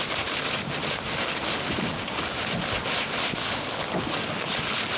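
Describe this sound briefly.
Plastic bag of squid pieces and breadcrumbs being shaken, giving a continuous rapid crinkling and rustling of the plastic as the squid is coated in crumbs.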